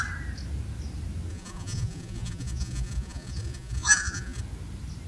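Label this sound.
night heron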